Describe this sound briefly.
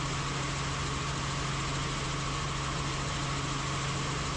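Helicopter in flight: a loud, steady, unchanging drone with a low hum and a fainter higher whine over a constant rush of noise.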